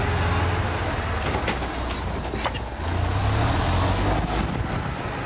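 Golf cart running as it drives along, a steady low hum with noise over it, and a few sharp clicks or rattles about two seconds in.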